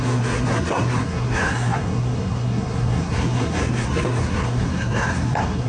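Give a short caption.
Bread knife sawing through a braided challah loaf, crust and crumb rasping in short groups of back-and-forth strokes, one group for each slice. A steady low hum runs underneath.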